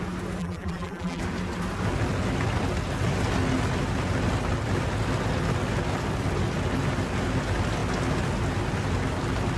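Heavy rain falling steadily, drumming on a corrugated sheet roof.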